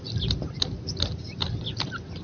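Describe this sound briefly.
Grey francolin (teetar) chicks giving short, high peeps, faint and scattered irregularly, with a few sharp clicks.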